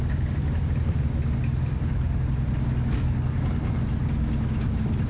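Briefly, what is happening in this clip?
An engine idling steadily with an even, low hum.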